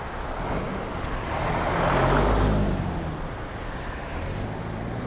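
Steady wind and road noise from a road bicycle riding at about 22 mph. A motor vehicle passes close by, louder about one and a half to two and a half seconds in, then fades.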